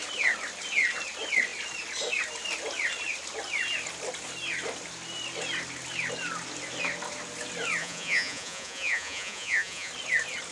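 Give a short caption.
Free-range village chickens in a yard.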